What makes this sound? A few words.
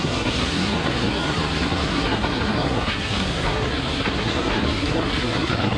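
go-kart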